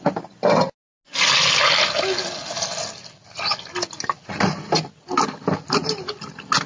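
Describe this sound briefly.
Hands washing cut ivy gourd (kundri) pieces in a steel pail of water.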